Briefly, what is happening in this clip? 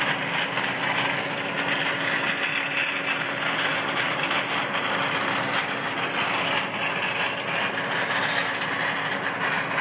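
John Deere combine harvesting standing corn: its engine and threshing machinery run with a steady, loud mechanical rush that builds as the machine comes close.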